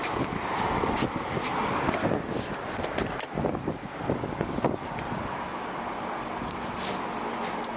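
Steady outdoor road-traffic noise, with scattered handling clicks and a sharper click about four and a half seconds in, after which a low steady hum comes in.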